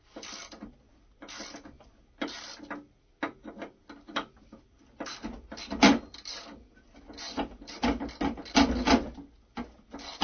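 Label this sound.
ratchet wrench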